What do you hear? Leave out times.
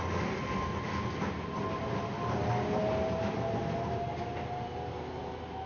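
Keihan electric train running, heard from inside the car: a steady rumble of wheels on track with a few clicks as it crosses the points.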